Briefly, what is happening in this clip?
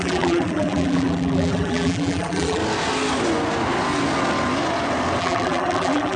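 Engines of several dirt-track race trucks running at speed, their pitch rising and falling again and again as trucks pass one after another.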